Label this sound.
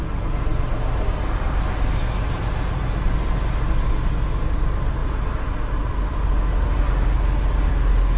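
truck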